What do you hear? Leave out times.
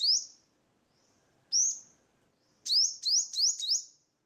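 Caged male sunbird singing.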